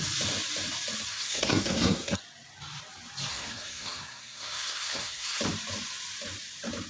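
Butter-and-flour roux sizzling in an aluminium kadai, stirred and scraped with a silicone spatula. About two seconds in, the sizzle drops sharply, and quieter stirring and scraping strokes follow as milk is poured into the pan.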